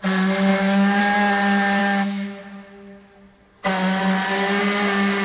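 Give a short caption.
A boat's steam whistle blowing two blasts, a deep steady tone.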